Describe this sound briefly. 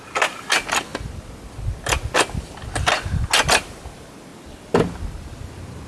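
Aluminium telescopic ladder being extended: about ten sharp metal clicks and clacks at irregular intervals as the sections slide out and lock into place.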